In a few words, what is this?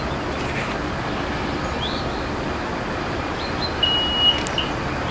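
outdoor ambience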